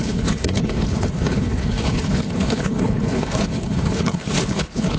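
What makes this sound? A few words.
vehicle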